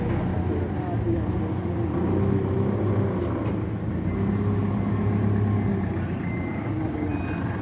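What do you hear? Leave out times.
A TCM forklift's engine running and revving as it manoeuvres, its pitch rising and falling.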